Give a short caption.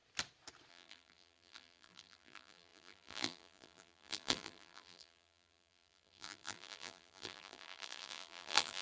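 Small hard plastic clicks and snaps from a 3x3 speed cube's pieces being worked out of and pressed back into the cube by hand.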